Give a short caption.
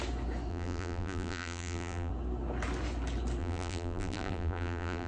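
Pages of a large hardcover picture book being handled and turned: a few soft paper rustles and light taps.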